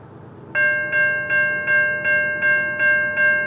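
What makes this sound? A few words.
crossing bell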